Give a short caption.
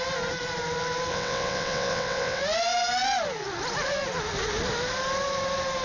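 Model aircraft's motor and propeller heard from an onboard camera: a steady high whine over wind rumble.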